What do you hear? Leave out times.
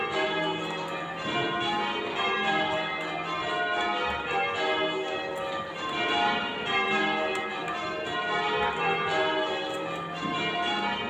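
Church bells being rung in change ringing: a continuous, overlapping stream of bell strokes in shifting order, heard from the ringing chamber beneath the bells.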